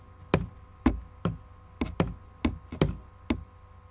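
About eight sharp, irregularly spaced clicks at a computer, made by a mouse or keys being pressed repeatedly.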